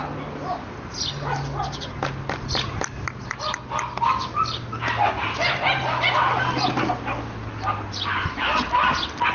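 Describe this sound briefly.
A month-old Shiba Inu puppy's soft whimpers and small yips, short calls scattered through, over a faint low steady hum.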